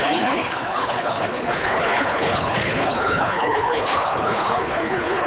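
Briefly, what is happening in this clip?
A basketball being dribbled on a hardwood gym floor, with players' feet on the court, under constant indistinct chatter and calls from the crowd and players, echoing in a large gym.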